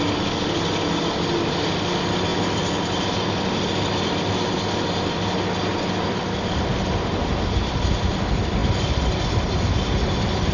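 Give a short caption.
WWII half-track engine running steadily on the road, heard from aboard.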